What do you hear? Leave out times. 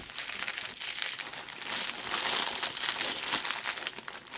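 Clear plastic bags of diamond-painting drills crinkling continuously as they are handled and moved about.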